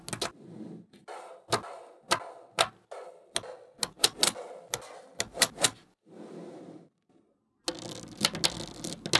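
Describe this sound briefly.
Small magnetic balls clicking and snapping together one after another as they are placed onto a model, in quick irregular runs with short pauses.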